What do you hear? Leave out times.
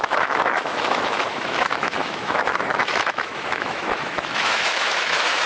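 Skis sliding and scraping over packed snow on a downhill run: a continuous crackly hiss that swells and fades with the turns, with wind buffeting the microphone.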